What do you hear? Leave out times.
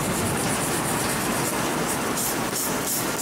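Nail file or buffer block rubbing back and forth on a plastic press-on nail tip.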